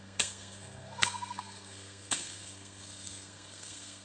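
Hand clearing of cane-like stalks: three sharp chopping strikes about a second apart. Right after the second strike comes a short, wavering animal bleat.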